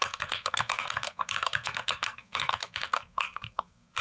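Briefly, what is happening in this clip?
Typing on a mechanical keyboard with Gateron linear red switches, lubed at the stem, in a transparent CNC-machined acrylic case with 1.4 mm PBT keycaps. Quick runs of keystrokes in short bursts with brief pauses.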